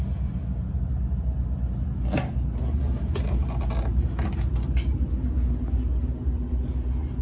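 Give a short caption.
Steady low rumble of machinery running aboard a boat.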